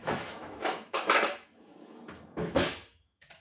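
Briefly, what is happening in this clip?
A carton of tomato sauce being handled and snipped open with scissors.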